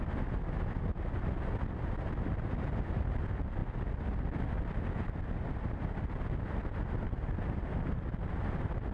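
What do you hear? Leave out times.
Steady rush of wind buffeting the microphone on a motorcycle cruising at highway speed, mixed with engine and road noise, unchanging throughout.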